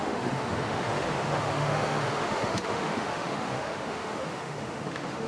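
Steady rushing noise of sea water and wind, with a faint low hum between about a half and two and a half seconds in and two sharp clicks.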